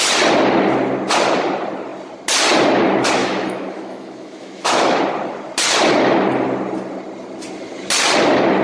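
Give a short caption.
Gunshots in an indoor shooting range.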